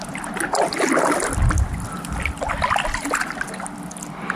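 Kayak paddle dipping into calm river water, faint splashes and drips in a few irregular strokes.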